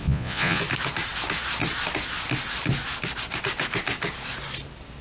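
Quick, repeated rubbing strokes on a foam polishing pad, a run of short scratchy swishes lasting about four seconds, after a couple of low knocks at the start. A single knock near the end.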